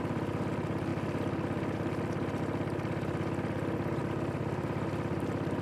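Small river boat's motor running steadily under way, with a fast, even pulse.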